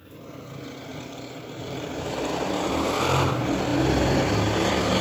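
A motor vehicle passing by, a rumbling noise that swells to a peak about three and a half seconds in and then begins to fade.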